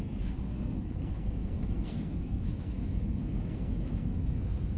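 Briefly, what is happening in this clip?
Steady jet airliner cabin noise during the landing approach: a low rumble of engines and airflow heard from inside the cabin.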